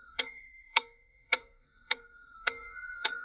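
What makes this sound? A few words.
clock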